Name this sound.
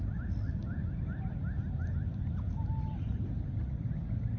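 monkey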